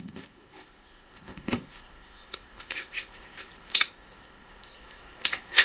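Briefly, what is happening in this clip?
Hand pop-rivet gun squeezed stroke after stroke.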